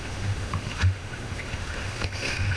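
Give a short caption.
Sea water splashing and lapping against the hull of a skin-on-frame kayak as it is paddled over choppy water, with gusts of wind buffeting the microphone.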